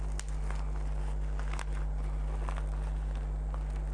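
Plastic courier packaging crinkling and crackling as it is handled and opened, with a few sharper crackles, over a steady low hum.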